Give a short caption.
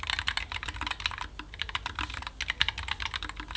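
Fast, continuous typing on a Keychron S1 low-profile mechanical keyboard with Gateron Low Profile Red linear switches and LSA double-shot PBT low-profile keycaps: a dense clatter of keystrokes.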